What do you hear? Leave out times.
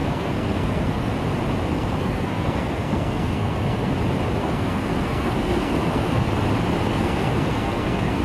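Flexwing microlight trike in cruise flight: a steady, loud rush of airflow and wind over the microphone, with the engine and pusher propeller droning underneath.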